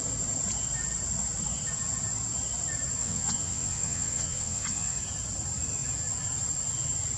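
Steady, high-pitched drone of insects, over a low rumble, with a few sharp clicks: one about midway, one a little later and one near the end.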